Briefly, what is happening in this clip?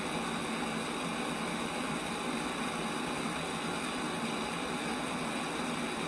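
Hand-held gas torch on a yellow fuel cylinder, its flame hissing steadily as it heats the flux-coated seam of a gasoline stove's fuel tank for brazing the top plate on.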